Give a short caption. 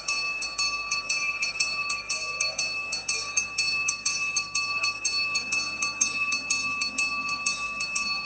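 A temple hand bell rung continuously with rapid, even strokes, its steady ringing tones sustained throughout.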